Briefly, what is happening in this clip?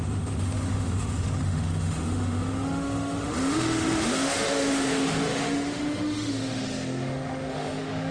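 Two bracket drag cars. Their engines rev as a burnout ends.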